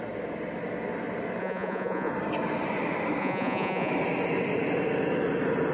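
G-scale model diesel locomotives running past at speed, their motors, gearing and wheels on the rails making a steady mechanical rumble with a faint whine, growing louder as they come closer.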